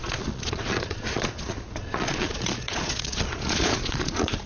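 A Bernese mountain dog's clear plastic medical cone scraping, crinkling and bumping on a wooden floor as he noses for a treat caught underneath it, with scattered sharp clicks, the loudest about two and a half seconds in.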